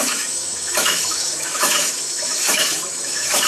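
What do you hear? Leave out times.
Hydraulic ram pump running: water sprays out steadily from its waste valve.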